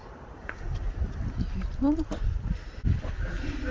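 Footsteps on a paved path with irregular low thuds, and a short rising voice sound about two seconds in.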